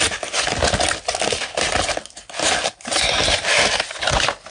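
Crinkling and rustling of paper and packaging as a cardboard scrapbook kit box is handled and its contents are packed back in. There are irregular rustles and a few sharper knocks, one near the start and one near the end.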